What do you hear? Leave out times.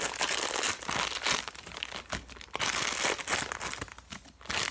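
Clear plastic bag crinkling and rustling as orange slime is squeezed and worked inside it and pushed out, in busy crackly stretches with a couple of short lulls.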